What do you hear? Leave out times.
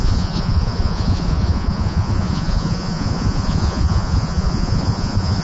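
Steady high insect drone, one thin unbroken tone, over a steady low rumble.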